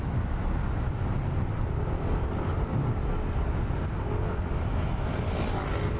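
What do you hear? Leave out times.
Yamaha NMAX 155 scooter's single-cylinder engine running on the move, its note rising and falling with the throttle, under heavy wind rumble on the microphone.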